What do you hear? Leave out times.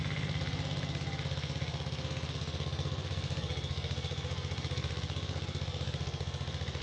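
Freshly rebuilt Briggs & Stratton model 23A single-cylinder engine running steadily.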